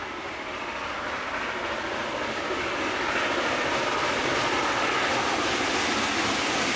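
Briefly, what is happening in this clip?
Chinese QJ-class 2-10-2 steam locomotive approaching, its sound growing steadily louder from faint to loud as it draws near.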